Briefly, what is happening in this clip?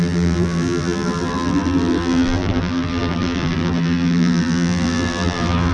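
Motorcycle engine being ridden, its pitch rising and falling over and over as the throttle is opened and closed, with a few quick drops in revs along the way.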